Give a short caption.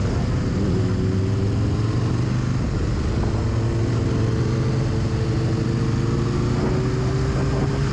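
Aprilia Tuono 1000's V-twin engine running at road speed, holding a steady note for most of the time.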